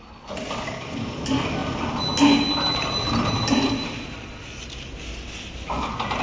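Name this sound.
napkin machine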